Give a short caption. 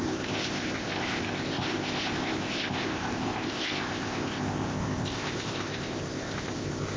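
A 50 ft catamaran under way: a steady wash of water along the hulls and wind noise over a low steady hum.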